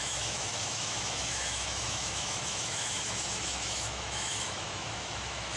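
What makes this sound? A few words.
sanding block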